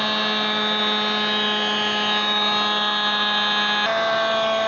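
Small handheld electric hot air gun running steadily, its fan motor giving a steady hum and whine over the rush of air it is blowing out. The tone shifts abruptly about three and a half seconds in.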